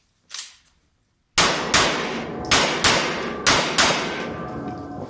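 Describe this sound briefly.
Smith & Wesson M&P Pro C.O.R.E. pistol fired in quick pairs, eight shots in four double-taps, each shot ringing on in the echo of an indoor range. A few faint knocks come before the first shot.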